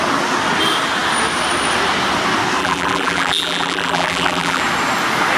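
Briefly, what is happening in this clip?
Steady road traffic noise, an even dense hum of passing vehicles.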